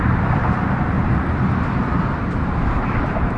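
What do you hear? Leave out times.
Road traffic passing on the four-lane Hoover Dam Bypass bridge.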